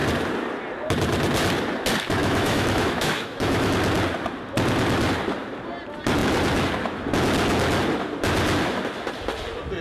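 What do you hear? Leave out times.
Close, loud automatic gunfire in long bursts of rapid shots, one burst after another with only brief breaks between them.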